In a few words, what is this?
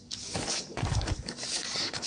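rustling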